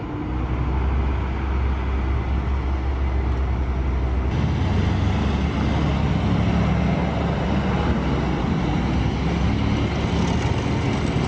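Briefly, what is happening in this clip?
Lowered Honda Civic hatchback.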